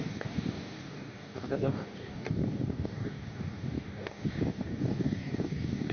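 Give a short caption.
Indistinct voices talking, unintelligible, over steady outdoor background noise.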